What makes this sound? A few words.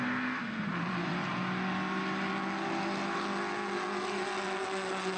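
race car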